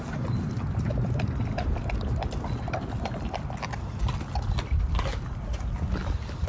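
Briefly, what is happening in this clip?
American bully dog chewing raw whole chicken: many quick, sharp crunches and clicks of bone and meat over a low rumble.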